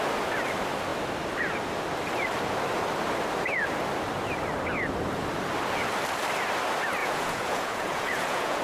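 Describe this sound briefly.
Small waves washing up on a sandy beach.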